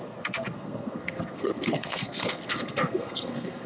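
A sealed trading card box being unwrapped and handled: irregular sharp crackles and clicks of plastic wrap and cardboard, thickest about two seconds in.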